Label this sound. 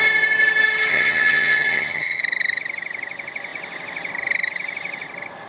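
lathe cutting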